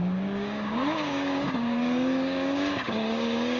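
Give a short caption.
Drift cars sliding with their tyres squealing, the engines at high revs. The first car's engine holds high and steady through long slides, dropping briefly and climbing back a few times.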